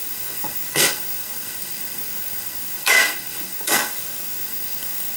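Three sharp wooden clicks as the plywood window storage cupboard panel, with its brass-hinged doors, is handled: one about a second in and two close together about three and four seconds in.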